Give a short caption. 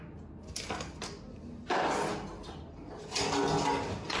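Wet blanched leafy greens slapped down and handled on a plastic cutting board.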